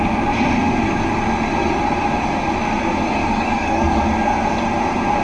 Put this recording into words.
a more recently built guardrail, separating the actively used parking lot from the abandoned riverside space and stairs. recorded with contact microphones. all recordings on this spot were made within a few square meters' radius.